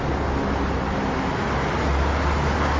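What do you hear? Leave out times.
A motor vehicle passing close by.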